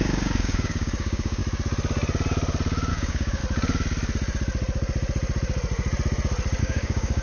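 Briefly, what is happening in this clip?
Trials motorcycle engine running at low revs as the bike is ridden slowly through a section, with even firing pulses. The pitch rises and falls briefly a few times as the throttle is opened and closed.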